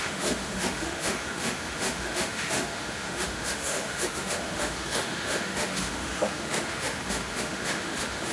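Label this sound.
pen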